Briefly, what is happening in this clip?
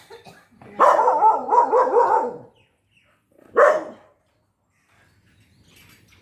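A dog barking at the gate in alert, guard-dog fashion.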